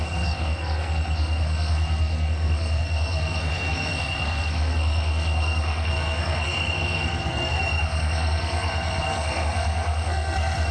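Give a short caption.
Diesel-electric locomotives running light past at close range: a loud, steady low engine rumble with a thin high whine held over it throughout.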